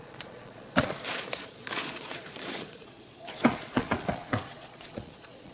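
A chalk line snapped against the roof about half a second in, then asphalt hip-cap shingles rustling and slapping together as they are handled and laid. A quick run of sharp clacks comes near the middle.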